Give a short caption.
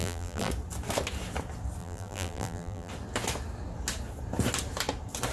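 Mylar bag crinkling and crackling in sharp, irregular snaps as it is handled and pressed shut with a hot hair straightener to heat-seal it.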